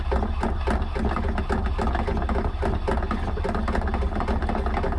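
Handmade erekiteru, a friction static-electricity generator, being hand-cranked: a steady low mechanical hum with a dense run of irregular clicks and snaps as small sparks jump at its wire electrode.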